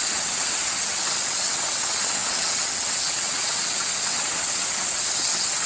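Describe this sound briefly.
Cicada chorus: a steady high-pitched shrill, with faster pulsing calls layered over it.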